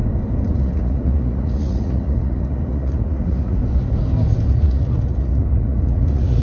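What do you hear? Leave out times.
Cabin noise of a moving car.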